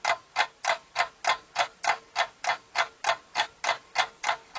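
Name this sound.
clock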